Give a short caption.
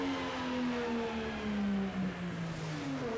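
Turbocharged Mercedes M104 inline-six in a drift car running on a chassis dyno, revving up and falling back again and again in long sweeps of pitch, with a loud hissing rush at several of the peaks.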